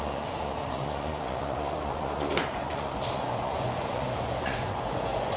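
A steady mechanical drone and hiss, like a machine running, with a few light clicks and knocks.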